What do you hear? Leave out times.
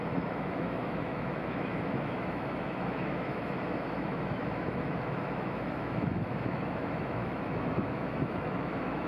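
Steady rumble and hiss of a large cruise ship's machinery as it slowly moves off.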